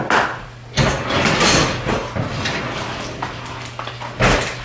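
Clicks and knocks of things being handled on a kitchen counter: three quick sharp clicks, a rustle about a second in, and a louder knock near the end, over a steady low hum.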